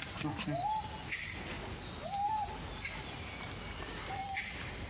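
Steady high-pitched drone of forest insects, with four short rising-and-falling calls from an unseen animal spread through it.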